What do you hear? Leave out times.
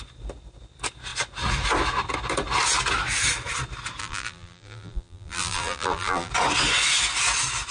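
Pages of a large illustrated book being turned by hand.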